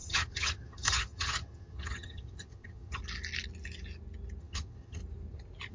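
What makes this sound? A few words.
slime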